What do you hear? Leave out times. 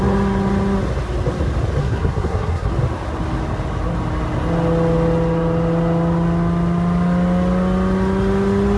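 Audi S4's engine heard from inside the cabin on a track lap. It accelerates hard several times, its pitch rising through the revs, and falls off in between as the car slows for corners.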